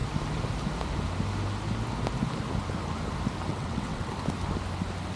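Steady rain falling on wet paths, leaves and park fixtures, with single drops ticking sharply close by. A low steady hum runs underneath.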